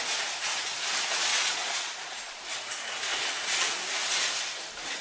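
Loud rushing hiss that swells and fades several times, like surf.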